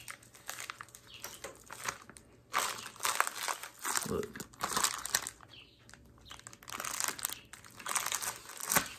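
Clear plastic bag wrapping on detailing-product bottles crinkling and rustling as the bottles are handled, in irregular bursts.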